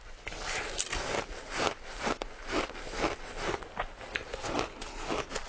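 Ice being bitten and crunched between the teeth close to the microphone, a crisp crunch two or three times a second.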